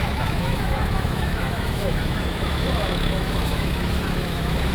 豐原果菜批發市場, Taichung City - Vegetables and fruits wholesale market
Walking in the Vegetables and fruits wholesale market, Binaural recordings, Sony PCM D100+ Soundman OKM II